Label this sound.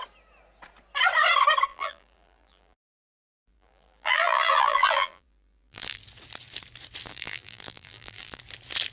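turkey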